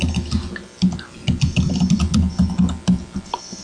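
Typing on a computer keyboard: a quick, irregular run of key clicks with a short pause about a second in, as a username and password are entered at a login prompt.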